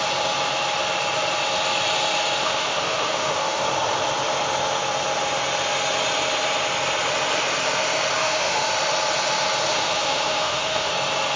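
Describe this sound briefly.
Steady hiss of a compressed-air mist coolant sprayer, with a steady whine beneath it from a CNC machine running a carbide end mill through the part.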